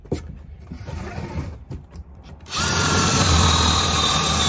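A cordless drill runs for about two seconds, starting a little past halfway through. Its motor whine rises briefly as it spins up, then holds steady. A few small clicks of handling come before it.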